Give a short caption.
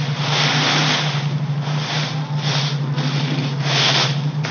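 Dry bamboo leaf litter rustling and crunching in quick, irregular handfuls as it is scraped up and gathered by hand. A steady low hum runs underneath.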